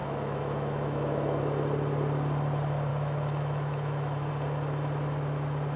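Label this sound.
engine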